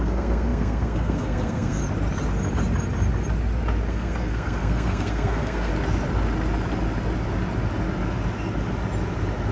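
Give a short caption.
Heavy diesel earthmoving machinery running steadily with a deep rumble, and occasional short metallic clanks and knocks.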